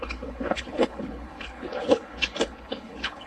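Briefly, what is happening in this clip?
Close-up eating sounds: slurping spoonfuls of milk-tea purple rice soup and chewing glutinous rice balls, with an irregular run of wet mouth clicks and smacks, a few of them louder.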